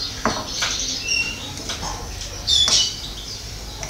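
Goldfinches chirping in short, high calls, the loudest a little under three seconds in, with a spoon clicking and scraping in a ceramic bowl.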